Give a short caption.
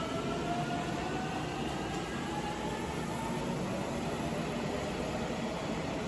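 Electric limited express train pulling out of the station. Its motors whine in several pitches that rise steadily as it gathers speed, over the rumble of the wheels.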